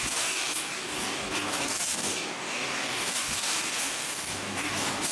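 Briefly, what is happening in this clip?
Pneumatic wire mesh welding machine running.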